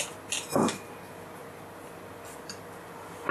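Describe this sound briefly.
Plastic clicks and knocks from a Fujitsu Siemens LifeBook E8010 laptop being handled during reassembly.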